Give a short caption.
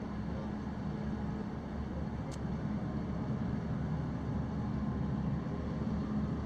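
Steady low drone and rumble of a cruise ship's machinery, a constant hum under a wash of noise.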